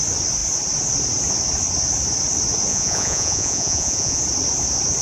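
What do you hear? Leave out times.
A steady, high-pitched chorus of insects, one unbroken shrill drone that does not change through the whole stretch.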